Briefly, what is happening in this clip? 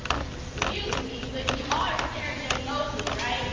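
Indistinct voices of actors speaking on stage, picked up from a distance, with scattered sharp clicks and knocks over a steady low rumble.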